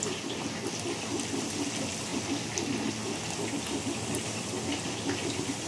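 Samosas deep-frying in oil kept at medium heat in a kadhai: a steady sizzling hiss with a few faint small pops.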